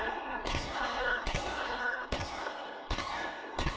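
Sig M400 AR-style rifle fired five times in slow, steady succession, about one shot every 0.8 s, with a metallic ringing hanging between the shots.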